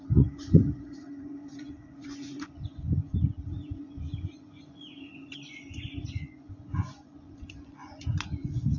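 Birds chirping in the background, mixed with low thuds and knocks from hands handling a matchbox toy close to the microphone; a steady low hum stops about two and a half seconds in.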